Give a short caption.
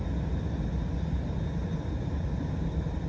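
Steady drone inside an SMRT R151 train carriage, with a constant low hum, as it stands at the platform with its doors open.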